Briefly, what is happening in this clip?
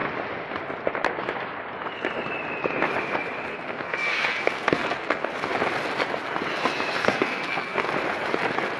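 Many fireworks going off at once.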